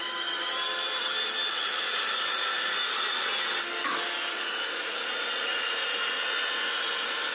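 iRobot Roomba J7 robot vacuum running as it drives off to clean, a steady whir with a high motor whine. A single short knock a little past halfway.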